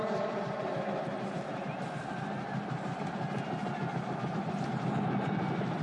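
Crowd noise in an indoor domed stadium: a steady din of many voices that swells briefly about four and a half seconds in, around the kickoff.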